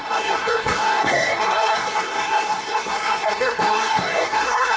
aleja Jerzego Fedorowicza, Białystok, Poland - Potańcówka nad Białą pt 1
27 August 2018, 17:41